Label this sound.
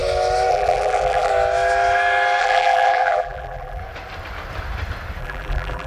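steam train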